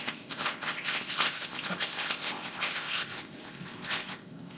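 Plastic packaging crinkling and rustling in quick clusters as the bag of Louisiana fish fry breading is handled and opened, thinning out near the end, over a steady low hum.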